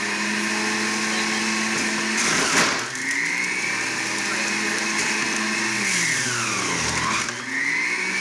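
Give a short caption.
Hamilton Beach centrifugal juicer's electric motor running at high speed. Its whine dips in pitch and climbs back several times as produce is pushed down the feed chute and loads the spinning basket.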